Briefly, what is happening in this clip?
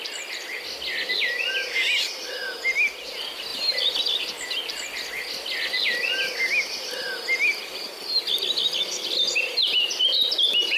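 Birds chirping and twittering over a steady high insect buzz.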